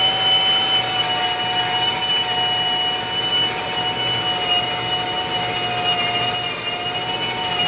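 Handheld electric drill drilling into a welded-on aluminum bung, the hole that will be tapped for a pipe thread. The motor spins up at the start, then runs at a steady whine under load.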